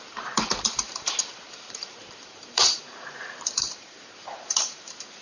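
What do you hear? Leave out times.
Laptop keyboard being typed on.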